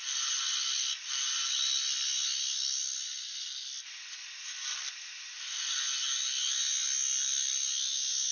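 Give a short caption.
Bowl gouge cutting a spinning wooden lid on a Grizzly wood lathe: a loud, steady hiss of wood being sheared into shavings, in long runs broken by short pauses as the tool comes off the cut.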